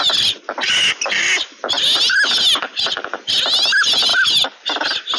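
A flock of ducks calling: short, arched whistles of northern pintail drakes, several of them in pairs, over a dense chorus of harsh, rasping duck calls.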